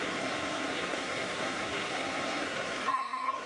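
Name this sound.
backhoe loader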